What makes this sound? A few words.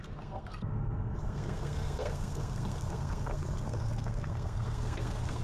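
water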